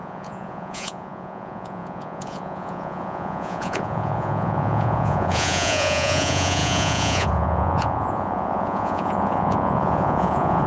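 Power drill driving a screw into a deck stair tread. It starts about four seconds in and grows louder, is loudest for about two seconds in the middle with a whine that dips in pitch, then keeps running more quietly. The screw misses the framing wood behind the tread.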